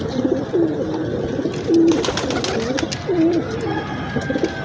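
Several domestic pigeons cooing, their low wavering coos overlapping and repeating, with a few sharp clicks among them.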